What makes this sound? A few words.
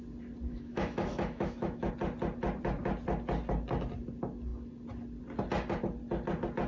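knife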